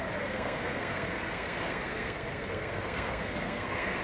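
Wave-pool surf washing into the shallows, a steady rush of water.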